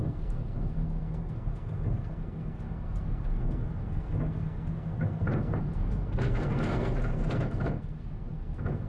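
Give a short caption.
Gondola ride: a steady low rumble.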